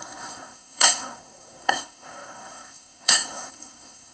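Metal spoon stirring flour-coated raw beef chunks in a ceramic bowl to coat them in seasoned flour: four sharp clinks of spoon against bowl, with soft scraping of the meat in between.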